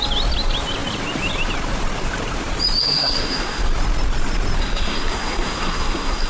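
Background noise with a low rumble, over which a bird chirps: a quick falling series of high chirps in the first second and a half, then a short high whistle about three seconds in.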